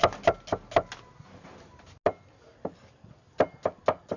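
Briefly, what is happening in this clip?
Cleaver slicing shallots on a thick wooden chopping block.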